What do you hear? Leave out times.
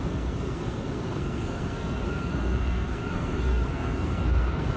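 Inside a New York City subway car as the train runs: a steady rumble with a faint high whine that comes and goes.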